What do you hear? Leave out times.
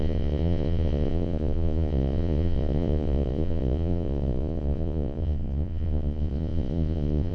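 Airflow of paraglider flight buffeting a GoPro's microphone.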